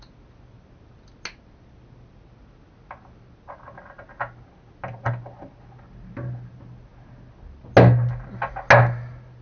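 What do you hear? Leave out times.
Pliers and small plastic and metal RC shock parts clicking, tapping and clattering against a workbench during shock assembly.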